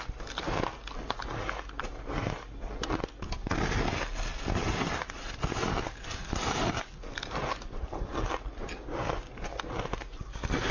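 Fluffy, frost-covered ice being bitten and chewed: continuous crunching with many sharp crackles.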